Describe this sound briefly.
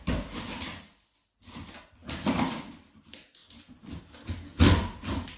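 A false wooden ceiling beam being pulled off the ceiling and handled: rapid cracks, knocks and scraping of timber against the ceiling, in several separate bursts.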